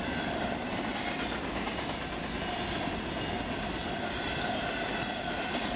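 Freight train cars rolling past close by, with a steady, loud rumble and wheels clattering over the rail joints. Several high steady tones ring faintly over the rumble.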